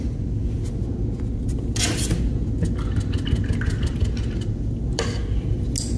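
A few light clicks and a brief rustle as paint bottles, a paper-plate palette and brushes are handled on a table, over a steady low hum.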